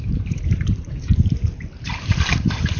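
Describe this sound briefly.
Hands splashing and squelching through shallow muddy water and mud in short bursts, feeling for fish, over a steady low rumble.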